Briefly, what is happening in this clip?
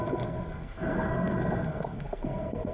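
Underwater sound.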